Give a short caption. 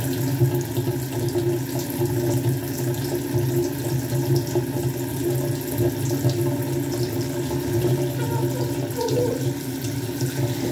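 Bathtub tap running steadily, its stream pouring and splashing over a wet chicken held beneath it.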